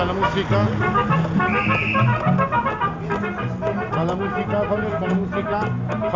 de Mayo, Centro histórico de Puebla, Puebla, Pue., Mexique - Puebla - 5 de Mayo
Puebla - Mexique
À l'entrée de 5 de Mayo il interpèle les passants avec un faux orgue de barbarie.